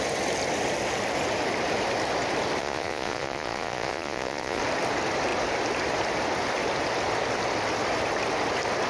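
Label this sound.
river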